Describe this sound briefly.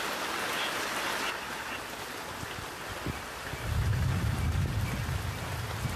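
Steady rain falling on garden plants and lawn.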